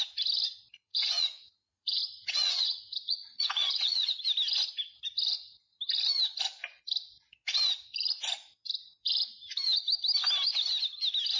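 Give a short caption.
Sparrows chirping: rapid strings of short, high chirps, many overlapping.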